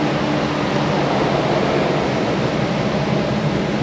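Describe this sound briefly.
Steady rushing hum of an air-conditioning fan.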